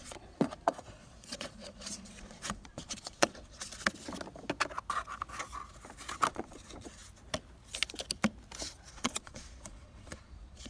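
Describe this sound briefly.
Hard plastic clicking, ticking and scraping as the black plastic cover on a Bosch Rotak lawnmower's electric motor is worked loose by hand. The clicks come irregularly.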